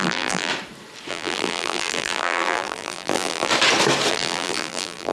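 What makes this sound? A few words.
bag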